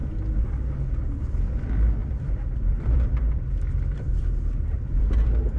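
Jeep Wrangler TJ's engine running at low revs as the 4x4 crawls slowly over rock, a steady low hum with a few small clicks and crunches from the tyres on the stones.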